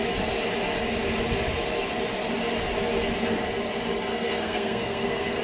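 Narrow-gauge steam locomotive hissing steadily as the train moves slowly along a station platform.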